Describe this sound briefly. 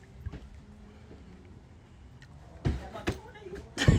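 Low background with faint voices.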